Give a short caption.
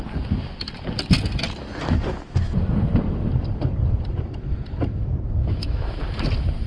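Wind rumbling on the microphone over water slapping the boat hull.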